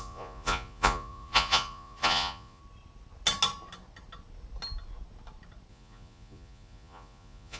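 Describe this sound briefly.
Blacksmith's hand hammer striking a handled, radiused punch on the hot jaw of a tong blank over an anvil, sinking a round gripping groove into the jaw.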